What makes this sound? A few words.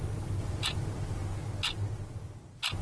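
clock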